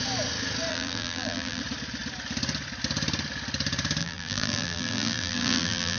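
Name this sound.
motorcycle engine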